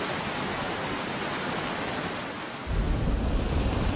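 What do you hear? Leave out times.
Floodwater rushing over open ground.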